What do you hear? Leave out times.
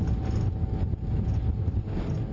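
The Bombardier Challenger 605's GE CF34 turbofans run, heard in the cockpit as a steady whine of several tones over a low rumble.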